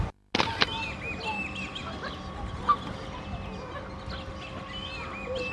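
Mixed waterfowl calling: many short, high whistled notes overlapping one another. The sound drops out for a moment just after the start.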